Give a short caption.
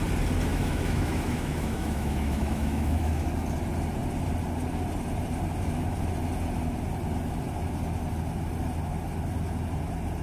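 Tractor-mounted combine harvester, a Standard TSC-513 on a John Deere tractor, running steadily while it cuts and threshes a crop. Its engine gives a loud, deep drone beneath a constant wash of noise from the cutter and threshing machinery.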